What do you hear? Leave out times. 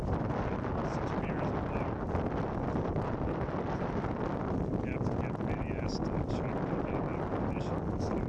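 Steady wind buffeting the microphone on a motorboat under way, over the drone of its motor and the rush of the hull through the water.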